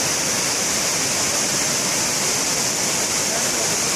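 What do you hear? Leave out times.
Iguazu Falls' waterfalls pouring, a loud, steady rush of heavy falling water that holds even throughout, heard close from the foot of the falls.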